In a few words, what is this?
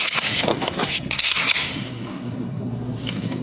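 pistol slide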